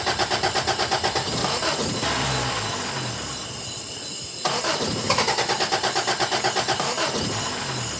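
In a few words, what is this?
car engine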